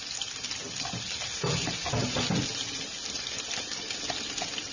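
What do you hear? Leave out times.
Chopped onions and garlic sizzling in hot oil in a nonstick frying pan, a steady hiss.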